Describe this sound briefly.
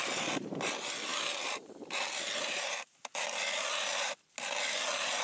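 Hand-cranked ice auger boring through lake ice: a loud grinding rasp of the blades shaving ice.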